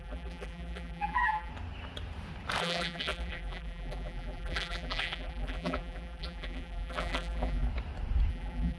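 Thin plastic bread wrapper crinkling and rustling as a baby macaque handles it, in several short bursts, the loudest about two and a half seconds in.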